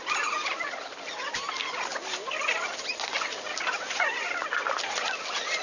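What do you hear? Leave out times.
Nylon tent fabric rustling and crinkling, with scattered clicks and knocks from the poles, as a dome tent is laid out and put up. Birds chirp now and then behind it.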